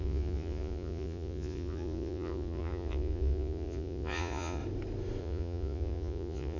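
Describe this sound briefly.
Mountain bike rolling along pavement: a steady hum and rumble from the tyres and bike.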